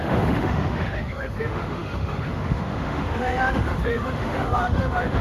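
Wind buffeting the phone microphone of a rider on a moving motorcycle, a steady rushing rumble mixed with road noise, with a voice heard faintly through it.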